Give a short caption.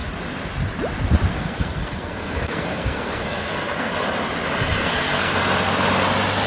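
Vehicles driving through a flooded street, tyres hissing through standing water and throwing spray.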